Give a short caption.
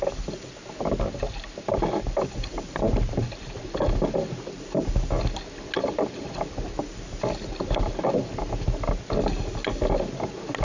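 Kayak being paddled with a wing paddle: the blades dipping in and splashing on alternating sides in repeated, uneven strokes, with water washing along the hull under a low rumble.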